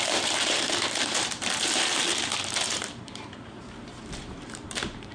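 Clear plastic bag crinkling and rustling as a boxed unit is pulled out of it, stopping about two and a half seconds in.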